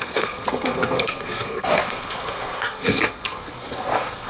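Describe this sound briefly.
A man chewing a mouthful of soft braised pig's trotter, with irregular smacking and slurping mouth sounds and a few short hums of enjoyment.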